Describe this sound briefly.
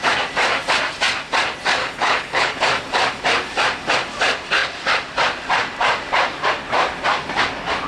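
Steam locomotive working a passenger train.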